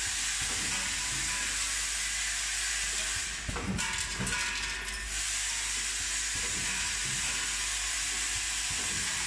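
Automatic sachet-packing line for screws running, with a steady loud hiss like escaping air. About three and a half and four and a half seconds in, the hiss briefly drops and a few knocks and clicks come through.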